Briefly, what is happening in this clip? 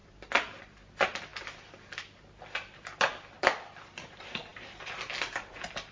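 Cardboard advent calendar and small boxed tea being handled. Irregular clicks, taps and rustles as a door is worked open and the box pulled out.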